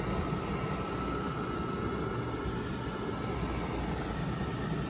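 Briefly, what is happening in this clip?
Electric blower fan of a 20-foot Gemmy airblown nutcracker inflatable running, heard from inside the inflated nylon body.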